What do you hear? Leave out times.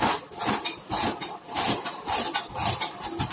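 Kitchen knife slicing garlic and shallots on a plastic cutting board.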